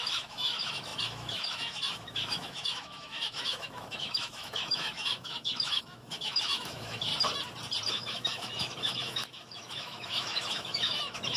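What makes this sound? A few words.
zebra finch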